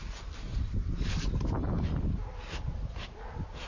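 Wind rumbling on the microphone, with a series of light knocks and rustles as a hand works the round hatch cover of a plastic kayak's rear dry-storage compartment.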